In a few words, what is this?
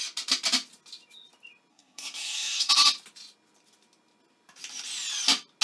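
cordless drill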